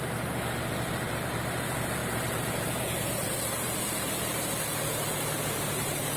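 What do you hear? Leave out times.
Tractor-driven Harnaam multi-crop thresher (four-fan model) threshing paddy: a loud, steady mechanical din from the John Deere tractor's engine and the thresher's spinning drum and fans. The engine's low note shifts a little a few times.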